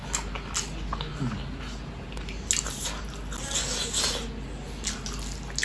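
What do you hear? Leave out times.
A man chewing food close to the microphone: wet, squishy chewing with irregular small clicks and crackles.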